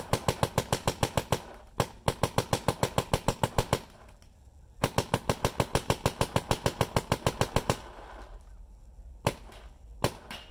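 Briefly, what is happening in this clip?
Adrenalin Angel LCD electropneumatic paintball marker firing.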